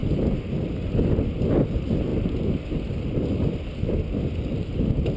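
Wind buffeting the microphone of a camera on a moving bicycle: a steady, gusty low rumble.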